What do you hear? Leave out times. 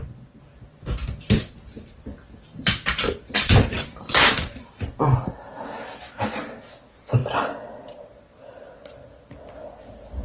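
Scattered clicks and knocks of small objects being handled and set down on a desk.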